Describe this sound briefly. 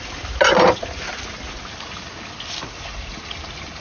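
Knife cutting and handling raw lamb on a wooden board.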